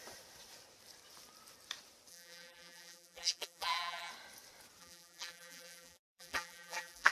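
Wooden spoon stirring namul bibimbap in a wooden bowl: soft scraping with a few light wood-on-wood knocks scattered through, and a brief murmur of voice about three and a half seconds in.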